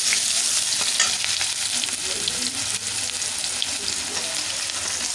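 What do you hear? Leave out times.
Freshly added chopped onions sizzling in hot ghee in a metal kadai, with a flat metal spatula scraping and stirring against the pan now and then.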